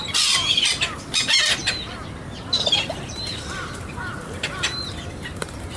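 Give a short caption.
A flock of black-headed gulls calling with short, repeated cries as they crowd in to be fed.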